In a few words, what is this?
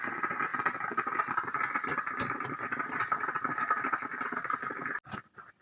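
moka pot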